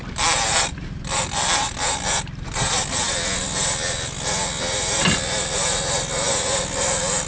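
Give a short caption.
Big-game lever-drag fishing reel working under the load of a hooked bluefin tuna.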